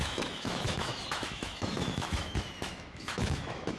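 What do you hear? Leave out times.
Fireworks crackling and banging in a rapid, uneven string, with a thin whistle sliding slowly down in pitch through it.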